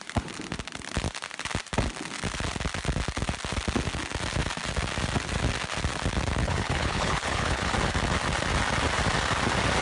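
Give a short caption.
Long strings of red firecrackers going off together: a rapid, unbroken rattle of sharp bangs.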